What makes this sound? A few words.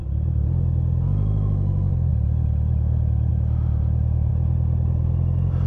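motorcycle engine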